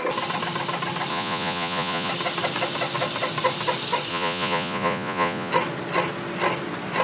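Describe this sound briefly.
Wood being sanded with a power tool: a motor's steady whine under the rasp of abrasive rubbing on wood.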